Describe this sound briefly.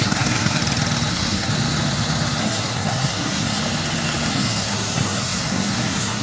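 Kubota DC-70 rice combine harvester's diesel engine running steadily as the crawler machine drives and turns.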